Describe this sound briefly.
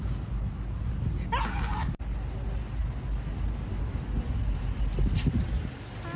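Loud, rumbling outdoor street noise under scattered voices.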